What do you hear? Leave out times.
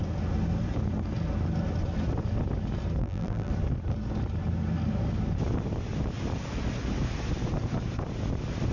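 Heavy wind buffeting the microphone on an open ferry deck, over the steady low drone of the ferry's engines and the rush of its churning wake.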